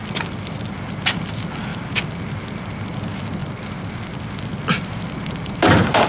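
Open brazier fire crackling, with scattered single pops over a steady low hiss. Two louder sudden sounds close together near the end.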